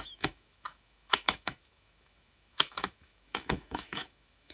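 Scissors snipping notches into the taped edge of a paper strip: a dozen or so short, crisp snips in small clusters.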